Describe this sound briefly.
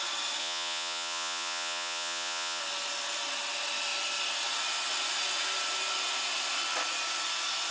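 Roomba robot vacuum running its vacuum and drive motors as it moves across the felt, a steady whir with a faint whine. A few short sharp knocks punctuate it.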